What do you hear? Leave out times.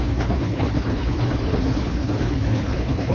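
Valley Railroad steam locomotive No. 3025, a 2-8-2, running along the track, heard close up at its front. There is a steady rumble and rattle of the wheels and running gear on the rails.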